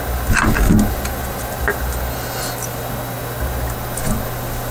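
Hand tools clicking and clattering on a workbench, with a sharp knock and thump about half a second in as the loudest sound, then a few lighter ticks, over a steady low hum.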